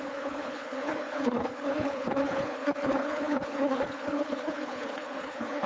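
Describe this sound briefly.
Many honeybees buzzing around an opened hive: a loud, dense, steady hum.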